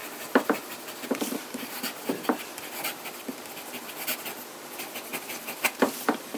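Fine nib of a Ratnam & Sons No. 12 ebonite fountain pen scratching across paper in fast handwriting: a faint, irregular run of short strokes and ticks. The nib is a little scratchy.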